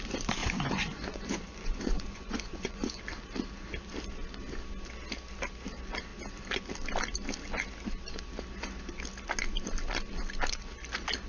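A person chewing a chocolate-coated s'mores bite of marshmallow on graham cracker close to the microphone: faint, irregular crunching and mouth sounds.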